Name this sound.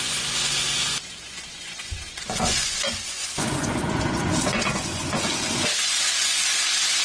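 frying meat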